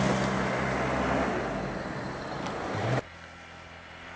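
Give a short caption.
Motor vehicle engines running on the road.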